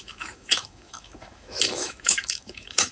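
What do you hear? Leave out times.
Close-up eating sounds from two people eating pork momos with soup.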